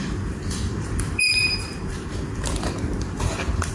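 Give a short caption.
Close-up eating sounds from a paper-wrapped chicken sandwich: paper rustling, biting, chewing and small mouth clicks.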